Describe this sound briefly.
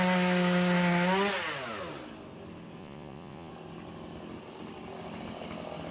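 Stihl two-stroke chainsaw running again after 20 years unused.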